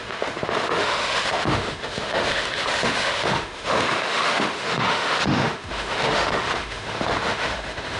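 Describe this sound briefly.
Clear plastic air-cushion wrap and bubble wrap crinkling and crackling as a parcel is handled and unwrapped, with many sharp crackles.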